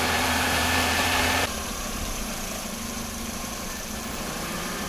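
Car engine idling steadily, heard near its exhaust pipe during a roadside exhaust-noise measurement. About one and a half seconds in, the sound cuts abruptly to a quieter, lower engine hum.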